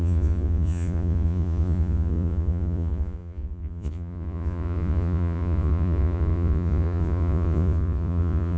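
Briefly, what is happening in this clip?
Steady low road and tyre rumble inside the cabin of a Honda City e:HEV hybrid sedan cruising at highway speed.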